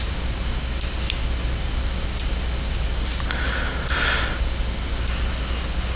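Computer mouse clicking: six or so single sharp clicks at irregular intervals, over a faint steady low hum.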